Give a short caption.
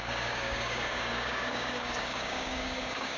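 Komatsu D51PX bulldozer's diesel engine running steadily, its pitch stepping up and down several times, with a few sharp metallic knocks.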